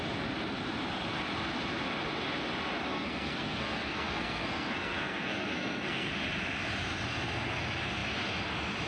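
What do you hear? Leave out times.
Fixed-wing aircraft engines running loudly and steadily.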